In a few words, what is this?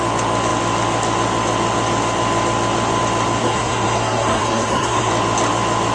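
room hum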